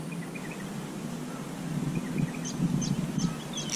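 Small birds chirping in quick short notes over a steady low outdoor rumble, with a few louder low thuds in the second half and a sharp click at the very end.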